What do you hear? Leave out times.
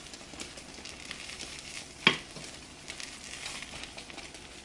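Omelette eggs cooking with a faint sizzle in a non-stick frying pan, with a fork's light taps and scrapes against the pan as the salmon is pressed into the egg.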